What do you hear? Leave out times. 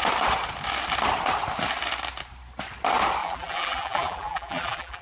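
Consumer aerial fireworks going off: a quick run of crackling pops and small bangs.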